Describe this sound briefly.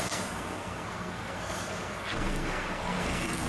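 Butcher's paper crinkling and rustling as it is unfolded and slices of raw beef are lifted out.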